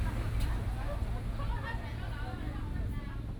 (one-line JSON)
{"title": "Gangbian Rd., Chenggong Township - walking on the Road", "date": "2014-09-06 15:22:00", "description": "In the fishing port, Traffic Sound, The weather is very hot", "latitude": "23.10", "longitude": "121.38", "altitude": "5", "timezone": "Asia/Taipei"}